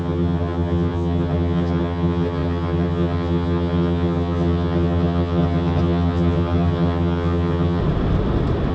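Jet airliner cabin noise heard from a window seat over the wing during the descent to land: the underwing turbofan engine and airflow make a loud, steady, deep noise.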